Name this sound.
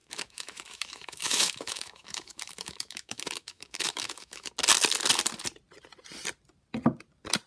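plastic wrapper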